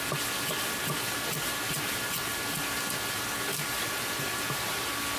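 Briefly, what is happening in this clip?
Kitchen knife tapping on a wooden cutting board as raw flounder is sliced into thin sashimi strips.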